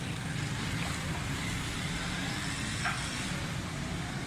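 Steady street traffic noise with a low rumble, and a single faint knock about two and a half seconds in.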